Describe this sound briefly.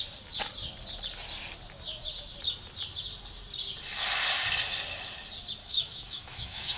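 Hand pump pressure sprayer.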